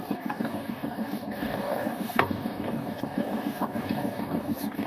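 Lobster pot being hauled up by hand alongside a small boat: water lapping at the hull over a steady low pulsing running sound, with one sharp knock about two and a half seconds in.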